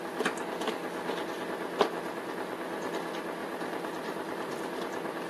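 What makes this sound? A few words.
dog eating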